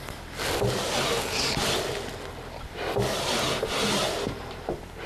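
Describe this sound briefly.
A tight-fitting wooden drawer slid in and out of its cabinet opening again and again, wood rubbing on wood in repeated strokes. The drawer is still a bit snug.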